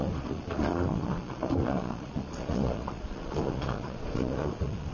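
Footsteps scuffing and knocking over loose stones on a rock floor, about one step a second.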